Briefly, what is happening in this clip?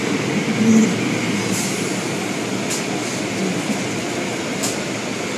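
Automatic car wash cloth strips and water sweeping over the car, heard from inside the cabin as a steady rushing swish.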